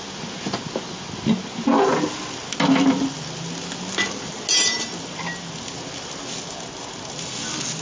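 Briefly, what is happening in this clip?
Mititei sizzling on the hot grate of a charcoal grill, a steady hiss, with scattered clinks and scrapes from a metal spatula and fork turning them on the grate.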